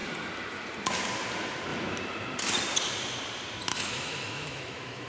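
Badminton rally: a racquet striking the shuttlecock again and again, sharp hits about one every second and a half, each ringing on in the reverberant sports hall.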